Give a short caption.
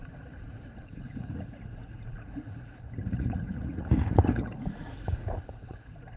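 Scuba diver breathing through a regulator underwater.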